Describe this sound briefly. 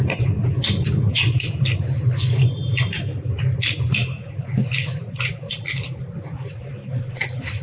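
Close-miked eating sounds: many short wet clicks and smacks as rice and pea curry are mixed by hand on a plate and chewed, over a steady low hum.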